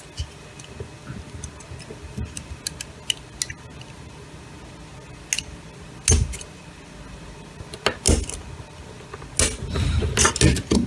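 Utility knife cutting and scraping the silicone waterproof coating off the end of an LED strip to bare the copper pads: faint scratches and ticks, then a few sharp clicks and taps in the last five seconds.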